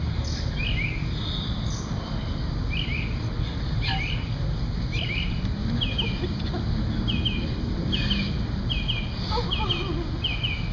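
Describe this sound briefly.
Birds chirping: many short, high chirps repeat in quick, irregular succession over a steady low background hum.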